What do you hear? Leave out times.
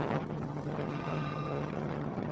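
Wind rushing over a phone's microphone while riding on a moving motorcycle, with the motorcycle's engine running underneath.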